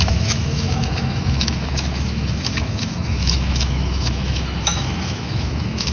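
Tabby cat clawing at the fibrous bark of a fallen log: scattered dry scratches and clicks at an irregular pace.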